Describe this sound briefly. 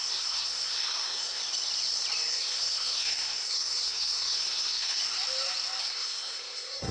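Outdoor ambience of insects chirring steadily at a high pitch, with scattered small bird chirps over it.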